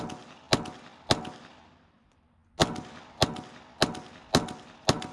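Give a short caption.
Glock 45 9mm pistol firing about twenty shots, each a sharp crack with a short ringing tail.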